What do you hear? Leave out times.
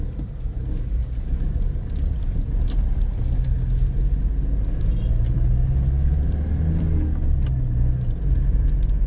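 Car engine and road rumble heard from inside the cabin while driving.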